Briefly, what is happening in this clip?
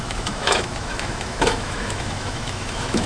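A few short clicks and rustles of a plastic wiring connector and its wires being handled, over a steady low hum.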